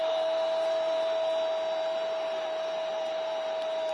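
A sports commentator's long, held shout of "goal", sustained on one steady high note over crowd noise from the stadium.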